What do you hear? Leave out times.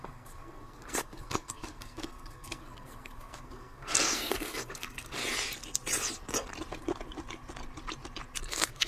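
Close-miked chewing and biting of whole marinated shrimp, with crunching of the shells and many small wet clicks.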